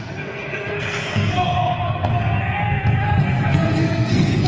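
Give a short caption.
Indoor basketball game: the ball bouncing on the wooden court and players' voices calling out, echoing in the gym.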